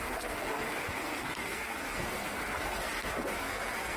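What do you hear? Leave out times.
Shallow stream rushing and burbling over rocks, with a few knocks and splashes from sandaled feet wading through the water.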